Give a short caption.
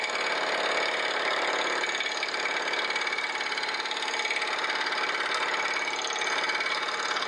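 Milling machine spindle turning a fly cutter as it cuts a 2-inch circle into a metal plate: a steady cutting noise.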